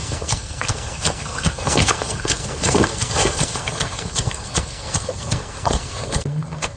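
Footsteps on hard ground, sharp steps about two to three a second.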